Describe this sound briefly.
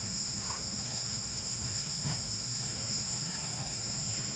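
Steady, continuous high-pitched insect chorus, a shrill two-toned drone that does not change.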